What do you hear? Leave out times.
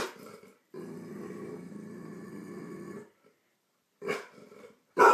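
Yellow Labrador retriever growling at its own reflection, long low growls broken by several short, sharp barks.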